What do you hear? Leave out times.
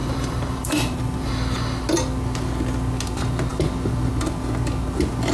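Irregular clicks, taps and clattering knocks of small plastic and metal parts being handled as the Technics SL5200 turntable's mechanism is taken apart, with the large cam gear lifted off.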